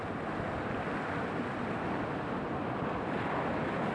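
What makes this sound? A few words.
ocean waves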